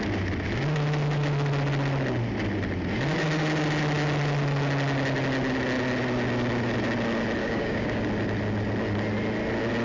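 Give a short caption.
Formula Campus single-seater race car's engine at speed, heard from the open cockpit.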